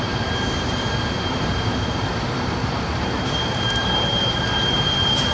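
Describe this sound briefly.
Electric light rail train running.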